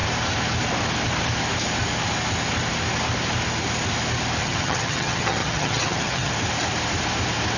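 Band sawmill machinery running steadily: a constant low hum under an even hiss. The saw is not cutting while the log is being positioned.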